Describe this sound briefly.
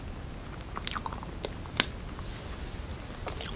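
Close-miked eating: chewing with many short, sharp wet mouth clicks and smacks scattered through, over a low steady background.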